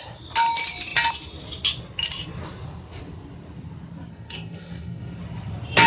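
Hand hammer striking a steel strip on a railway-rail anvil, bending it into a U-shaped clamp. Sharp metallic clinks that ring on: a loud blow at the start, a quick run of blows about half a second in, a few single taps, and another loud blow near the end.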